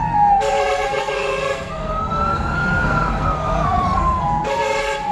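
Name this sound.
fire truck siren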